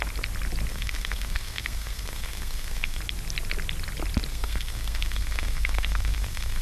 Nationale Park Hoge Veluwe, Netherlands - Deelensewas underwater
2 Hydrophones. water stuff (?) and helicopter.
Ede, Gelderland, Nederland, 26 May 2020